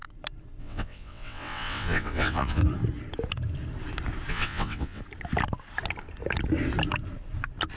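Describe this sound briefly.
Water noise heard underwater: a low rushing and gurgling with many scattered clicks and crackles.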